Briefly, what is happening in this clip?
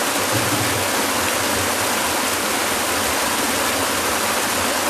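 Small mountain waterfall splashing down over rock: a loud, even rush of falling water.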